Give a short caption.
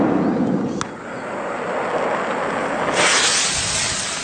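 Large firecrackers going off: a few small scattered pops.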